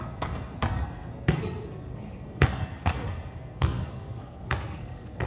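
A basketball bouncing on a gym floor in uneven thuds, about eight in all, each echoing in the large hall, with a couple of short high sneaker squeaks between them.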